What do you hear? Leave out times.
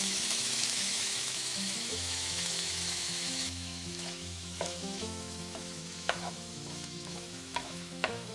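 Wet boiled broccoli hitting hot oil in a pan of frying crumbled sausage.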